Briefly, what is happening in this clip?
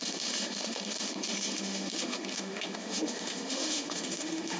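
A sheet of shiny metallic foil crinkling and rustling as it is handled, trimmed with a utility knife and pressed flat by hand: many small irregular crackles and clicks over a faint steady hum.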